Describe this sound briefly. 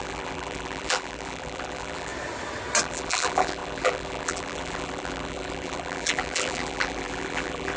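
Aloo parathas deep-frying in a large iron karahi of hot oil, a steady sizzle.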